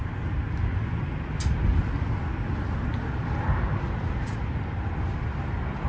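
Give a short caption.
Microfiber cloth buffing a car's painted hood, a soft uneven rubbing as a freshly applied ceramic waterless wash is wiped off.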